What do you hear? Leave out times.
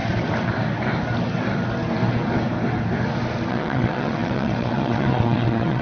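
Racing hydroplane engine running at speed across the lake, a steady drone whose pitch drifts slightly as the boat moves.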